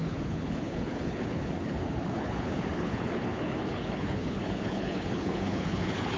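Surf breaking and washing up a sandy beach, a steady rushing, with wind on the microphone.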